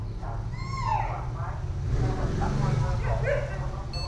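A dog whimpering and yipping in several short, high, bending whines, over a steady low hum.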